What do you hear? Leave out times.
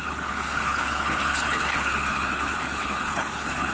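Hyundai 140W-7A wheeled excavator's diesel engine running steadily under a digging load, with a steady higher tone over it. A few short sharp knocks are scattered through.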